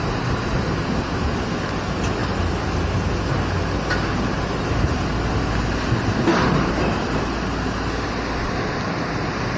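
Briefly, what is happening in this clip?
Sumitomo tracked excavator's diesel engine running over the steady rush of a flooded river, with a few sharp knocks of rock and bucket striking stone.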